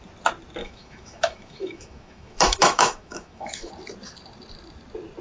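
Ground almonds being scraped with a spatula from a food processor bowl into a stainless steel pan, with soft scrapes, clicks and crumbly crunching, then hands working the damp almond meal. A little before the middle, three sharp knocks in quick succession stand out as the loudest sounds.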